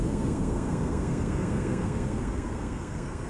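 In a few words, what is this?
wind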